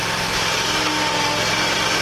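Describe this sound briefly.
Scag Cheetah zero-turn mower's engine running steadily as the mower drives along.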